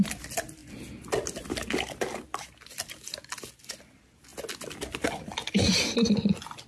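Golden retriever chewing a hand-fed dog treat: a run of short, irregular crunches and mouth clicks, with a louder sound about five and a half seconds in.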